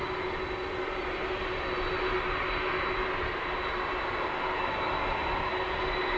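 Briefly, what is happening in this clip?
Boeing 747-400 freighter's jet engines running at taxi power: a steady rumble with a constant hum and a thin high whine.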